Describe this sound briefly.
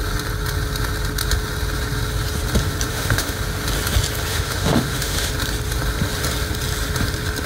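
Small indoor-firework spark fountains burning, a faint fizzing with scattered light crackles over a low steady rumble and hum.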